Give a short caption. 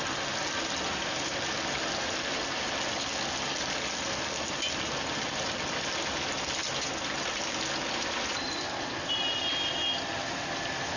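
Deep-frying: hot oil in a large steel kadai sizzling and bubbling steadily around battered pieces, an even hiss with no breaks.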